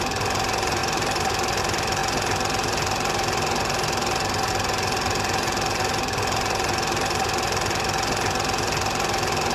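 Film projector running: a steady mechanical whirr with a rapid, even clatter.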